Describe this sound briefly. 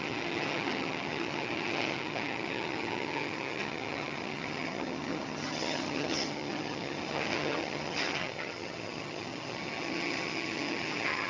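Woodworking machinery in a finger-jointing plant running with a steady hum and noise.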